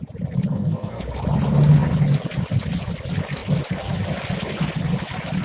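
Heavy rain pouring down, a dense steady hiss full of small splashes, with a low rumble underneath; it comes in abruptly at the start.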